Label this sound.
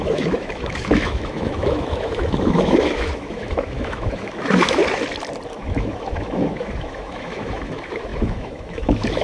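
canoe paddling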